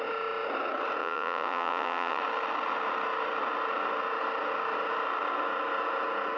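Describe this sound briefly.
Distorted noise with steady tones in it from a ProCo RAT distortion pedal and Marshall Guv'nor pedal chained into a Marshall mini-stack amp. The strings are held, so this is the pedals' own noise and not guitar feedback.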